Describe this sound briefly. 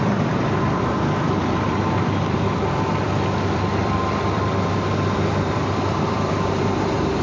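Industrial machinery at a boiler's wet scrubber plant running steadily: an unbroken loud drone with a faint steady whine, without changes.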